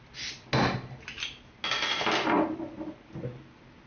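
A bottle of export beer being opened and poured: a short hiss, then a sharp crack of the crown cap coming off under the opener, then beer running into a glass and foaming up.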